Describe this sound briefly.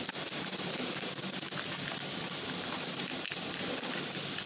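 Mini lop rabbit nibbling and chewing soft banana.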